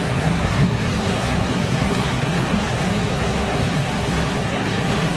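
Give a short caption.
YGX2113 drum wood chipper, driven by a large electric motor, running with a steady loud mechanical drone, mixed with the diesel engine of a tracked excavator working beside it.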